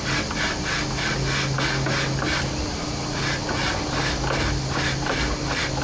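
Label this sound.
metal shaft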